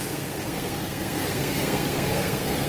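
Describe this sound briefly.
Steady machinery hum of a factory floor.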